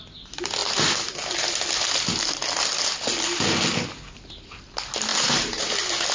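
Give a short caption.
Strip of clear plastic sachets of diamond painting drills crinkling and rustling as it is handled.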